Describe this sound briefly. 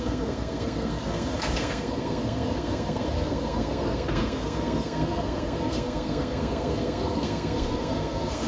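Steady low room rumble with a few light clicks and knocks from a ceramic plate of hard taco shells being handled on a stone countertop.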